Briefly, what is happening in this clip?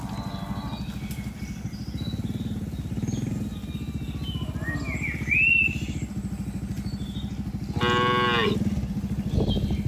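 Cattle in a herd mooing.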